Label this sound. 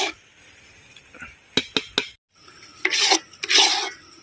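spoon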